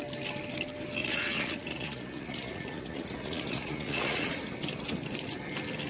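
Fishing reel worked during a fight with a hooked tuna, a faint mechanical clicking over steady wind and sea noise, with two brief hissing swells.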